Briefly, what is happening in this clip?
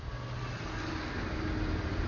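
A convoy of tractors passing, with horns honking.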